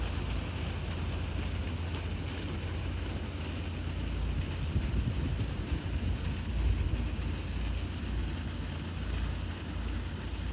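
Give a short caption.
A steady low engine drone under a steady rushing noise.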